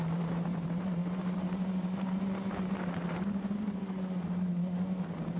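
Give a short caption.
Classic Formula Ford's 1600 cc Ford Kent four-cylinder engine at racing revs, heard from the cockpit.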